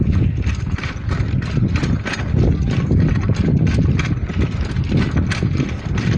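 Bicycle rattling and jolting at speed over a rough road, a rapid irregular clatter of knocks, with wind rumbling on the phone's microphone.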